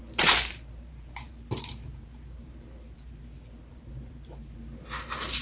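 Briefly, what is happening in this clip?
Crushed glass wet with alcohol ink, poured from one small plastic cup into another and stirred with a wooden stir stick. The gritty scraping comes in several bursts with quiet pauses between them, as the glass is moved back and forth to coat it evenly with the ink.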